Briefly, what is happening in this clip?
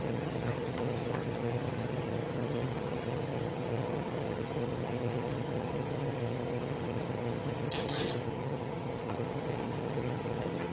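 A steady machine hum at a fixed pitch with overtones.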